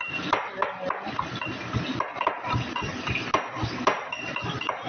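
Ginger and garlic being pounded to a paste in a small steel bowl: repeated knocks of the pestle on the bowl, about three a second, each with a short metallic ring.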